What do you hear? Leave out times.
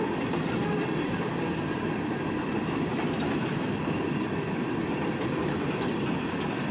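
Train rolling past on a main line: a steady rumble of railroad cars going by, with faint clicks of wheels over the rail.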